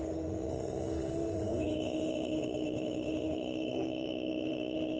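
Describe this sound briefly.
Tibetan monks' throat-singing: one long, low held note, rich in overtones.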